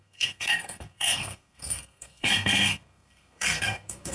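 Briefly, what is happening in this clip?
Stainless-steel kitchenware clinking and knocking: the pot, spoon and tea strainer against a steel cup and plate as tea is strained.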